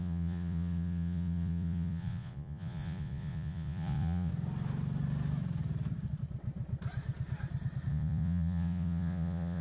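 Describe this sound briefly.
ATV engine running with a rapid, even firing pulse as the quad winches itself up out of a muddy creek.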